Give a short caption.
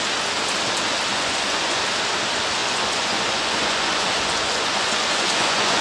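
Steady rain falling, an even hiss speckled with many small drop hits.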